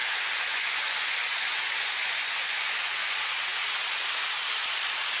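Rushing water of a small stream cascading over rocks: a steady, even hiss, mostly high-pitched with little low rumble.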